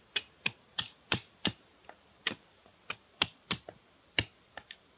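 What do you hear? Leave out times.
A wooden baton knocking on the back of a hatchet set into a small log, splitting firewood by batoning.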